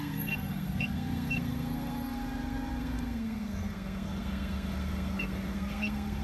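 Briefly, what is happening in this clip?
FPV quadcopter's brushless motors and propellers buzzing in flight, heard from on board. The pitch swells and dips with the throttle.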